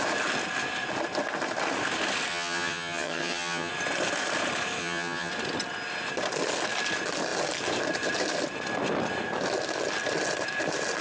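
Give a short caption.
Excavator with a crushing jaw tearing up a Boeing 747's aluminium fuselage: diesel engine rumble under metallic crunching and grinding.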